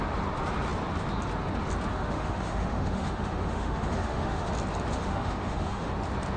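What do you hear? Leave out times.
Steady road and engine noise heard from inside a motorhome driving on a freeway: a continuous low drone of tyres and engine.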